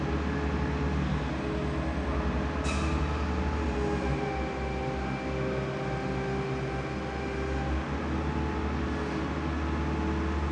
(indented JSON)
{
  "title": "Antoniusschacht, Zürich, Schweiz - Tunnelbau S-Bahn",
  "date": "1987-05-12 14:33:00",
  "latitude": "47.37",
  "longitude": "8.56",
  "altitude": "430",
  "timezone": "Europe/Zurich"
}